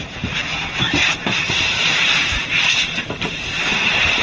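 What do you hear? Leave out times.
Scuffs and knocks of a caver climbing down among rocks into a cave entrance, over a steady hiss.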